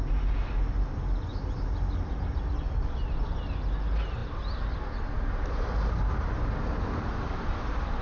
all the mornings of the ... - mar 2 2013 sat
Maribor, Slovenia